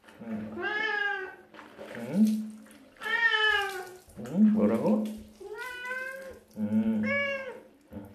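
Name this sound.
cat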